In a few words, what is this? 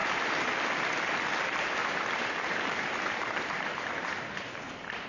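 applause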